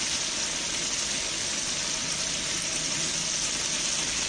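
Fish curry in a large aluminium pot sizzling steadily over a wood fire, a continuous even hiss.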